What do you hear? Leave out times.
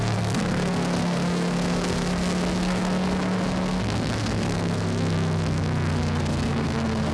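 2009 Yamaha R1 crossplane inline-four through a carbon slip-on muffler, recorded right beside the exhaust and very loud.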